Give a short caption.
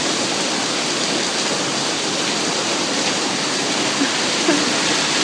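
Steady rain falling.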